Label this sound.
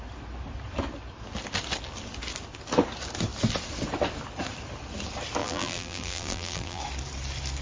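plastic packaging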